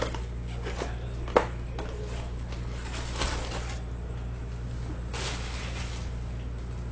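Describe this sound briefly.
Sports-card packaging being handled: plastic wrap crinkling and tearing in scattered short bursts.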